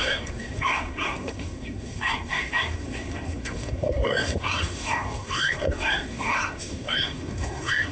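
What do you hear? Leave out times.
Shiba Inu puppies playing.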